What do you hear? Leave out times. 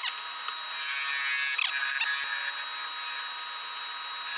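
A turning tool cutting a spinning walnut blank on a wood lathe.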